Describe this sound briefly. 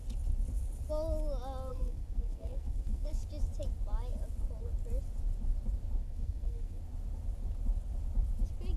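Steady low rumble of road and engine noise inside a car cabin, with short snatches of voices over it.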